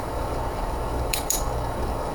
Sound effects > Objects / House appliances
A flashlight clicking on or off.